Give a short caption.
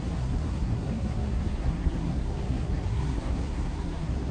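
Long freight train of open-top coal wagons rolling past, a loud, steady rumble and rush of noise with no distinct clicks or rhythm.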